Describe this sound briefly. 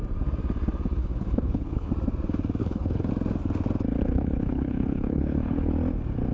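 A Voge 300 Rally's single-cylinder engine running under way, its pitch rising and falling several times as the rider accelerates and changes gear.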